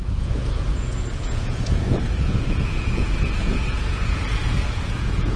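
A steady low rumble of wind and road noise on the bike-mounted microphone as the bicycle rides along, with the engines of a queue of slow-moving cars alongside.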